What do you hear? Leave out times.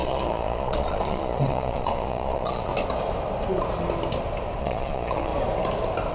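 Pickleball paddles hitting plastic balls on many courts at once.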